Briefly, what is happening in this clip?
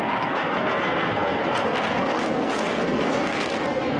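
Panavia Tornado's twin RB199 turbofans at full power with afterburners lit, making loud, steady jet noise with a ragged crackle as the jet banks away overhead.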